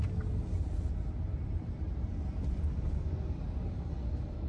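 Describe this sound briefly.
Road traffic.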